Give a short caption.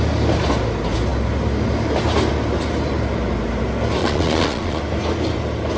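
Diesel engine of a JCB wheel loader running hard while it pushes silage up the pit.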